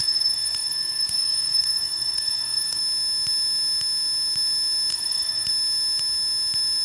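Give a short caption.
Steady high-pitched electrical whine made of several fixed tones, with a faint even pulse, in a Cessna 152's in-flight cockpit audio during the climb. There is almost no low engine rumble.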